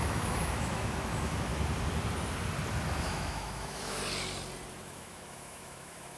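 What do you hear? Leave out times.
Road traffic noise with a steady low rumble of passing motor vehicles.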